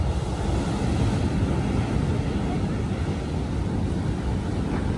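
Large ocean waves breaking and washing up a sandy beach: a steady, even rush of surf.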